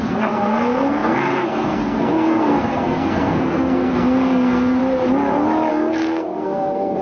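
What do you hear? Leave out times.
Car engines as a line of cars drives past on a hill road, a vintage open racing car among them.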